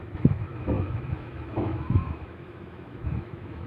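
Steady low background hum, with a few brief, faint murmured vocal sounds and a small knock about half a second in.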